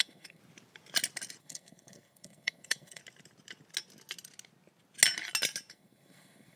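Knife clicking and scraping against a wooden board as a bread roll is cut open: a run of short sharp ticks and scrapes, with the loudest scrape about five seconds in.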